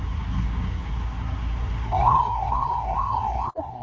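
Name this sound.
police siren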